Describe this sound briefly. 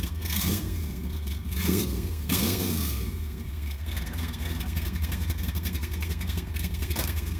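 1973 Plymouth Satellite's 451 stroker big-block V8 idling steadily, warmed up to temperature.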